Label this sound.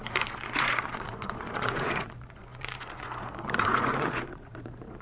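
plastic bottle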